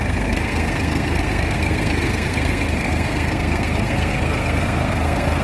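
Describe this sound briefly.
Farmtrac 45 tractor's diesel engine running steadily under load, driving a Punjab multi-crop basket-type thresher.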